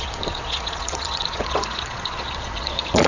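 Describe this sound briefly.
Tractor engine running briefly.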